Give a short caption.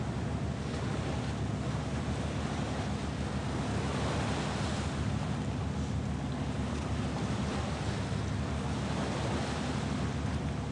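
Schooner under sail.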